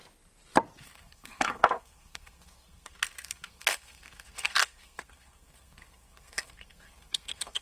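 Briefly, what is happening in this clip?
Irregular crunching and cracking sounds in scattered clusters.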